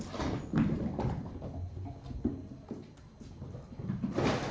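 Kittens at play: irregular thumps, knocks and clatter, with a longer scratchy rustle shortly before the end.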